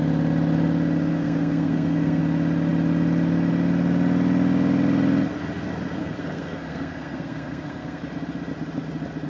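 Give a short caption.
Harley-Davidson Road Glide's V-twin engine pulling away under load.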